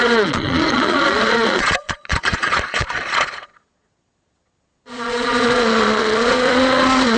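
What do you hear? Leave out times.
FPV quadcopter's brushless motors whining, the pitch rising and falling as the throttle changes, heard from the onboard camera. It comes in three runs, each ending in a few sharp knocks before the sound stops dead.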